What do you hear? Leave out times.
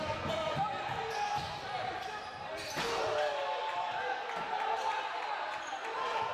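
A basketball bouncing on a hardwood gym floor during play, under a continuous din of spectators' and players' voices in a gymnasium.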